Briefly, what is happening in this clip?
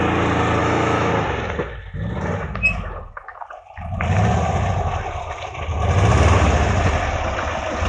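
Volkswagen Kombi van engine labouring through slick mud.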